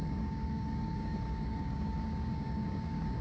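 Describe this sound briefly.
Steady, loud rumble of simulated jet-engine and cockpit noise from an Airbus A320 full-flight simulator's sound system, with a constant high whine over it.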